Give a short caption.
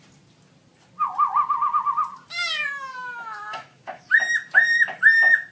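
Black-throated laughingthrush singing. It gives a few falling whistles.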